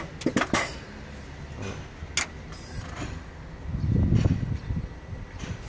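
Electric turbo actuator on an IVECO Stralis engine working the turbo's butterfly at ignition-on: a few light clicks, then about a second of low mechanical buzzing some three and a half seconds in as the linkage moves. The butterfly has just been freed after seizing, and now works correctly.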